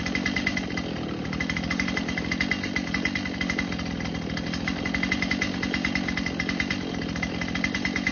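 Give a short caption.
Large two-stroke chainsaw running continuously at high revs, holding a fairly steady pitch with slight dips.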